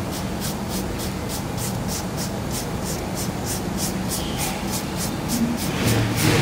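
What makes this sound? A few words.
paintbrush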